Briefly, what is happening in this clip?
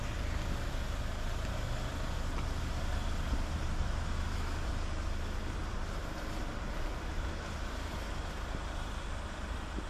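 Steady rumble of road traffic, swelling as heavier vehicles pass.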